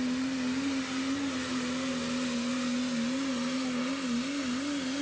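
Super modified 4x4 pulling truck's diesel engine held at high revs under full load as it drags the weight sled, its pitch wavering slightly, with a thin high whine above it.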